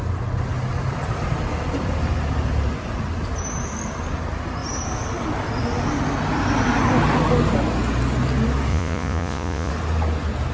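Cars driving along a town street: a steady low engine hum, swelling as a car passes close about seven seconds in, then easing off. A few short high chirps sound about four to six seconds in.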